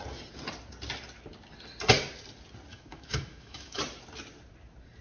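Cardboard shipping box being opened by hand: scraping and rustling of the flaps with a few sharp knocks, the loudest about two seconds in.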